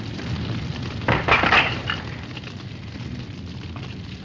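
A steady low rumble, with a short burst of cracking noise about one and a half seconds in.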